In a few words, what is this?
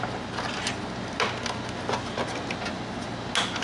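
headlight housing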